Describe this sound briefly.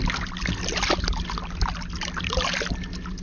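Water splashing and trickling around a barramundi held by the lower jaw at the surface, as it is swum to revive it before release. A steady low hum runs underneath.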